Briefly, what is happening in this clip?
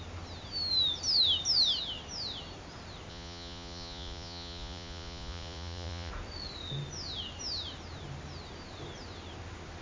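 A songbird singing in short bouts of quick, downward-sweeping whistled notes, three main phrases with pauses between, over a faint low steady hum.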